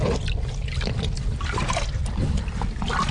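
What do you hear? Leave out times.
Water splashing and trickling in an ice-fishing hole as a hand reaches into it.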